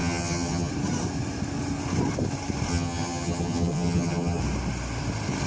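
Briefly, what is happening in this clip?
Heavy diesel engines of a Caterpillar 320C excavator and a Mitsubishi ten-wheel dump truck running steadily, their pitch rising and falling now and then.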